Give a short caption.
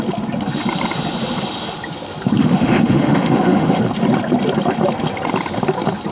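Scuba diver breathing through a regulator underwater.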